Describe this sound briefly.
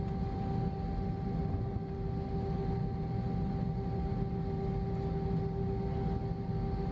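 Airbus A320 cabin noise while taxiing: the engines' steady hum at idle thrust over a low rumble from the wheels rolling along the taxiway. The pitch holds steady, with no spool-up.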